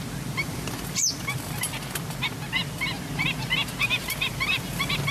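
Marsh wildlife calling: a rapid string of short, repeated call notes, with one sharp, high, falling note about a second in, over a steady low hum.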